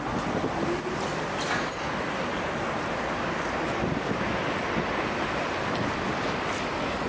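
Steady street traffic noise from passing cars, an even wash of engine and tyre sound.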